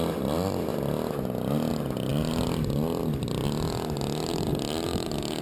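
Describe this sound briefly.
Petrol engine of a large RC model Piper L-4 Grasshopper running with its propeller spinning, its speed rising and falling now and then as it is throttled.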